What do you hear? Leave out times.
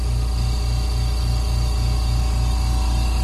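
California Air Tools oil-free twin-cylinder air compressor running on its first start, a steady motor-and-pump drone that is pretty quiet for a compressor.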